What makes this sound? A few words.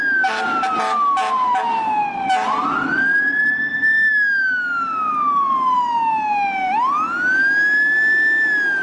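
fire truck siren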